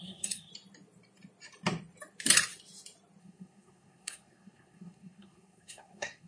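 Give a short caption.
Irregular clicks and knocks of power and SATA cables and plastic connectors being handled and plugged in on a bare PC test bench.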